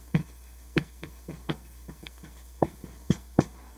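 Dry-erase marker writing on a whiteboard: about a dozen short, sharp strokes and taps at an uneven pace as a word is written out.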